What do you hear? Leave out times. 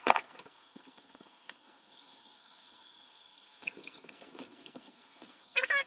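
Kitchen faucet running into a plastic bowl of cut potato sticks in a stainless steel sink, the water splashing as it fills the bowl to rinse the starch off.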